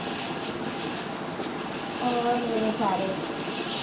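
A steady rushing background noise, with a woman's voice making a short utterance about two seconds in.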